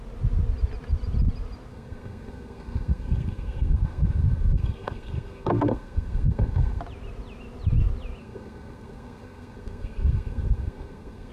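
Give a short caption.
Swarm of honeybees buzzing around an open hive, a steady hum.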